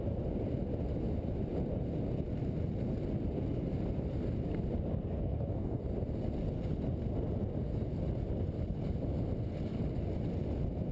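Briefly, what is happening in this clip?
Rodel sled runners scraping over groomed snow, with wind buffeting the sled-mounted camera's microphone at speed.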